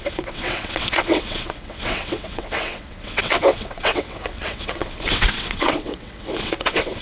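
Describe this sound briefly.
Chalk and a long ruler on a chalkboard.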